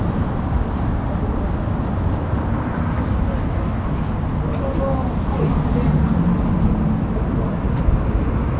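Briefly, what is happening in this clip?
City street ambience.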